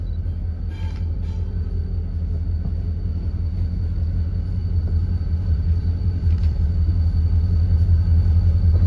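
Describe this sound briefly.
Two EMD GP40-series diesel locomotives, a GP40-2LW leading and a GP40WH-2 trailing, approach and pass. Their engines drone, growing steadily louder as they come near.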